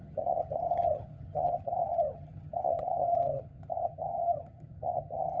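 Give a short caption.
Spotted dove cooing loudly and over and over: short arched notes, mostly in twos and threes, with brief pauses between phrases.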